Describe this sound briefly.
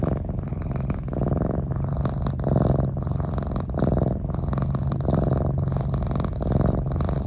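Domestic cat purring close to the microphone.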